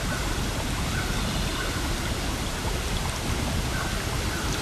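Steady background noise: an even hiss with a low rumble underneath, without any distinct events.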